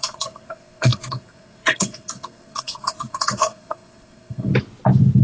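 Typing on a computer keyboard: quick runs of key clicks with short pauses, as a search term is typed in. A louder, low muffled sound comes near the end.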